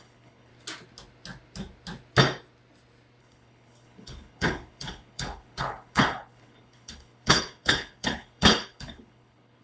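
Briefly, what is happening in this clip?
Hammer tapping the overhanging edge of a thin sheet-metal panel, folding it down over a table edge toward a 90-degree bend.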